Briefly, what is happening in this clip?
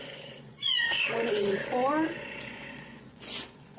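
A cat meowing over and over.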